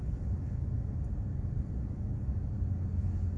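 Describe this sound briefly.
Steady low machinery drone aboard a container ship at sea, an even hum with a rumbling undertone.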